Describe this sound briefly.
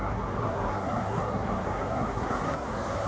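InterCity 125 high-speed train approaching and running past.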